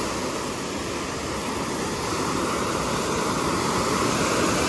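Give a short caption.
Ocean surf breaking and washing up a sand beach.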